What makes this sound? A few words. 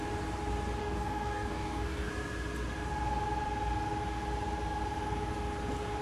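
street traffic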